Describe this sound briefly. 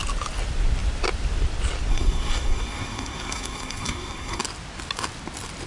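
Steel knife and wooden fork cutting through fried food in a cast iron skillet: a few sharp clicks and scrapes of the blade against the iron.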